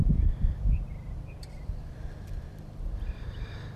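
Wind rumbling on the microphone outdoors, strongest in the first second, with a few faint high chirps.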